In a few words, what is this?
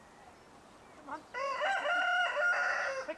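rooster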